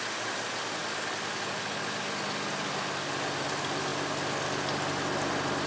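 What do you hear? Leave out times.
2002 GMC Envoy's 4.2-litre inline-six idling steadily in park, its transmission pump pushing old 4L60E fluid out of the disconnected cooler line so that it streams through a hose into a drain pan.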